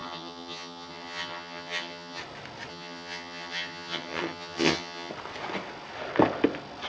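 Scissors snipping through the fabric upper of a black high-top sneaker, a short cut about every half second. There is a sharper, louder snip about four and a half seconds in, and a couple of heavier rasps as the cut shoe is pulled apart near the end.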